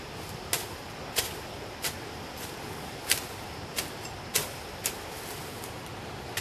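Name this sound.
clicks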